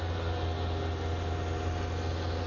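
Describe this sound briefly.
Case IH Puma 180 CVX tractor's six-cylinder diesel engine running steadily while pulling a slurry tanker.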